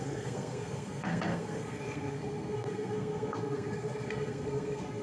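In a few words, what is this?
frying garlic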